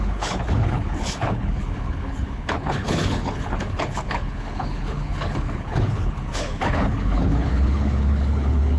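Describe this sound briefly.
Side-loader garbage truck emptying a wheelie bin.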